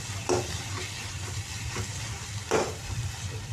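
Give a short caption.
Tomato and spice masala sizzling in hot oil in a kadai while a metal ladle stirs it, its scrapes and taps on the pan heard as sharp clicks.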